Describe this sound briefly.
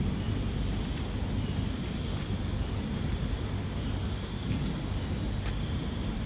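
Crickets chirping steadily at night, a faint, high, rapidly pulsing trill, over a low steady rumble.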